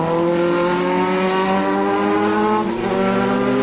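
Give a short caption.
Race car engines revving hard through the gears as the cars lap the circuit. The engine note climbs and falls back again and again, rising in steps through the upshifts and sagging as the cars brake for the corners.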